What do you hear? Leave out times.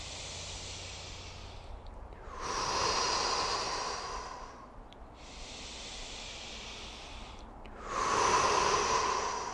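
A man's slow, paced breathing, about five full breaths.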